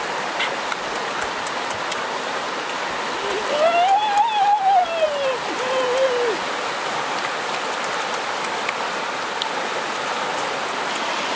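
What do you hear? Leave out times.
Steady, even rushing noise of falling or running water.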